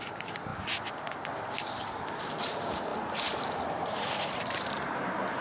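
Dry fallen leaves rustling and crackling underfoot: a steady scraping rustle with many scattered sharp crackles.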